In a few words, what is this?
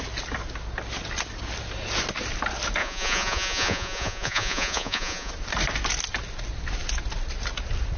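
wood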